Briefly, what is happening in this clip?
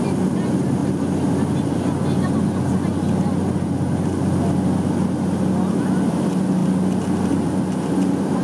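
Small propeller plane's engine and propeller heard from inside the cabin at takeoff power, a loud steady drone with a held low hum and a faint high whine, as the plane rolls down the runway and lifts off.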